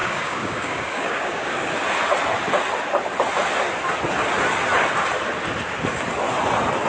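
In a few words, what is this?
wind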